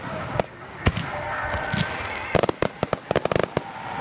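Aerial fireworks going off: a sharp bang about a second in, then a rapid string of crackling pops a little past halfway.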